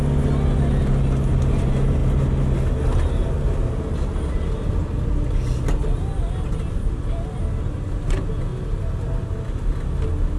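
Car in motion heard from inside the cabin: a steady low engine and tyre rumble on a concrete road. Two sharp knocks come in the second half.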